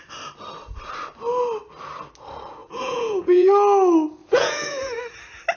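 A woman laughing hard: a quick run of breathy, gasping bursts that turn into high squealing cries of laughter, loudest about three and a half seconds in.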